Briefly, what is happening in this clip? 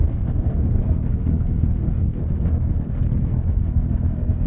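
KTM 1290 Super Adventure S's V-twin engine running steadily at cruising speed of about 90–100 km/h, mixed with wind rush on the microphone.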